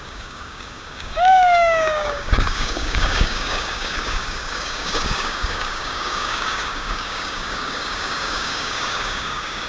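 Shallow ocean surf washing and sloshing around a surfboard, with wind on the microphone. About a second in, one high held cry that falls slightly in pitch, then a sharp knock.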